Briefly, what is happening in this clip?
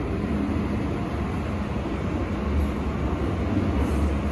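MTR M-train electric multiple unit running, heard from inside the car: a steady rumble of wheels on rails and running gear.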